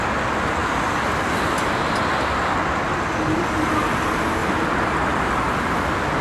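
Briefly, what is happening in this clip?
Steady road traffic noise from cars and trucks on the adjacent road.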